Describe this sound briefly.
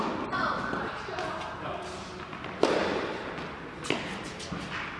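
Tennis balls struck with rackets.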